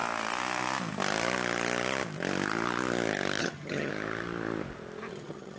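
Racing quad (ATV) engine accelerating hard through the gears. Its pitch climbs, then breaks off at each shift, four or five times, and it fades toward the end.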